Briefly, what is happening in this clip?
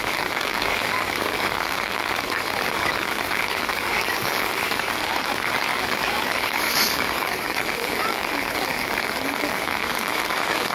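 Steady rain falling, an even hiss.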